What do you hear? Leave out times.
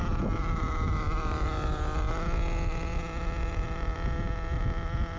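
HPI Savage X 4.6's 4.6cc Big Block two-stroke nitro engine running at low throttle on its break-in tank, set rich, its pitch rising and falling as the truck drives.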